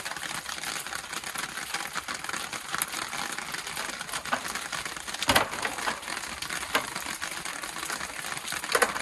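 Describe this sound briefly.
A nut driver working the screw on an air-conditioner condensing unit's run-capacitor strap: a few sharp metal clicks over a steady hiss.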